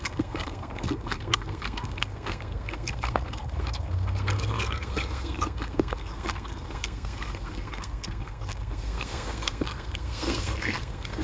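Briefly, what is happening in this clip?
Several people eating steamed monkfish with bean sprouts: chewing and slurping, with chopsticks clicking against plates and bowls, over a low steady rumble.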